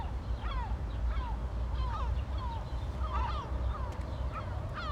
pond in the middle oismae, the utopia of an ideal city